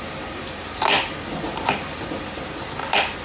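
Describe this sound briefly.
Knife chopping onion on a wooden cutting board: a few light clicks, a momentary break in the sound.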